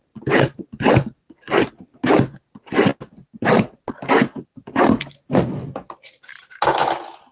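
Shrink-wrapped cardboard trading-card blaster boxes being handled, making a regular run of about eleven short crinkly crunches, roughly one every half second or so, with a longer rustle near the end.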